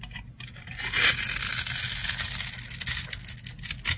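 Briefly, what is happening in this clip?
Craft-knife blade cutting dry, hard bar soap that is scored into a grid, so small cubes crunch and crumble off the bar.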